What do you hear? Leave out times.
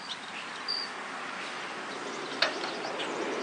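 Small birds chirping.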